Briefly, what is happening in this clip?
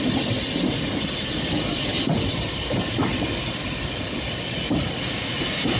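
Steam-hauled train running on the line.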